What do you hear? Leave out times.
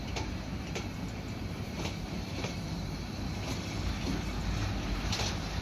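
Passenger coaches of a Bangladesh Railway intercity train rolling past over a steel girder rail bridge: a steady rumble of wheels on rail with a running clickety-clack of wheels over the rail joints.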